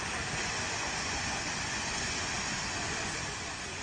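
Rockslide down a steep mountainside, shaken loose by an earthquake: a loud, steady rush of noise from falling rock and debris, easing slightly near the end.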